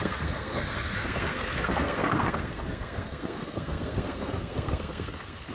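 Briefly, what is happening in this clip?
Wind buffeting the phone's microphone over the steady rushing wash of heavy surf.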